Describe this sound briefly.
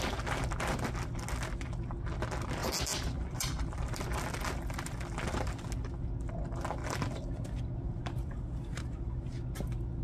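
Crinkling and rustling of sheet material being handled during work on a stove flue pipe. Scattered clicks run through it.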